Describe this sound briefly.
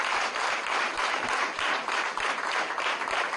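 Audience applauding.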